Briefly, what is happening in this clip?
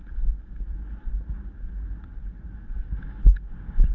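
Wind buffeting and rumble on a helmet-mounted camera's microphone while the horse is ridden across the grass, with a few irregular thumps.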